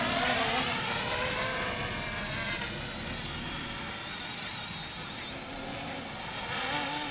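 Quadcopter drone's propellers buzzing, the pitch rising and falling as the motors change speed.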